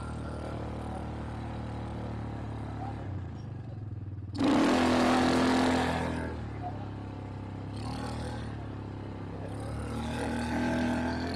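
Small bike engine running steadily, with a louder burst of revving about four and a half seconds in that lasts a second or so.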